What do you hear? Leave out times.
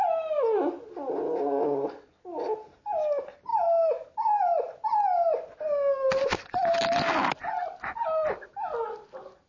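Puppy whining.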